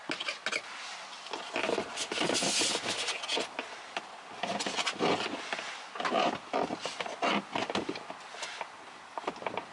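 Plastic lower dashboard trim panel being handled and offered up into place: irregular scrapes and rubs of plastic on plastic, with several small clicks in the first second and light ticks near the end.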